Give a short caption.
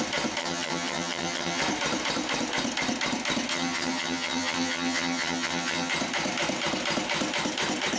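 National DSSH single-cylinder oil (diesel) stationary engine, c.1943, running steadily with a rapid, even knocking beat.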